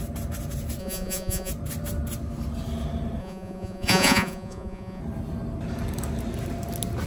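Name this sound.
object set down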